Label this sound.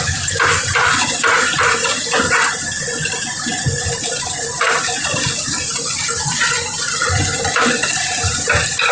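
kitchen tongs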